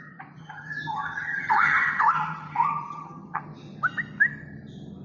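Straw-headed bulbul singing a loud, clear phrase of rich whistled notes, some swooping down and back up in loops. A few short upward-flicking notes follow about four seconds in.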